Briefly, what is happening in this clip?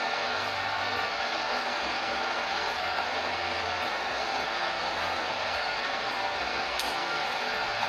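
Steady, loud rushing noise that holds an even level throughout, with a faint high tone running through it.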